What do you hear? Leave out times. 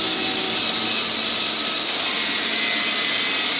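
Woodmizer LT40 band sawmill running and sawing a big oak log: a steady high hiss from the band blade and mill.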